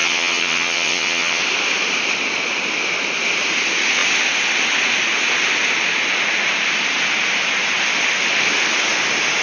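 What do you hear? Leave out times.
Rushing whitewater of a waterfall.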